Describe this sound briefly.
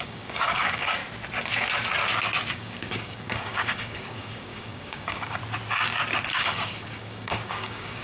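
Glossy paper pages of a booklet being turned by hand: soft rustles, flaps and light slides of paper, in a few short bursts.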